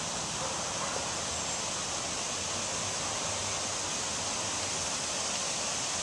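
Steady, even background hiss of outdoor ambience, with no distinct events; the slow trickle of water down the inside of the cup makes no sound that stands out.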